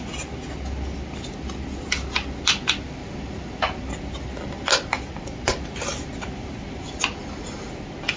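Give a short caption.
Wooden craft stick scraping and breaking pressed eyeshadow out of a palette pan: scattered small clicks and scratches.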